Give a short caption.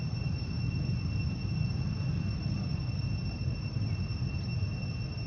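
Steady outdoor background noise.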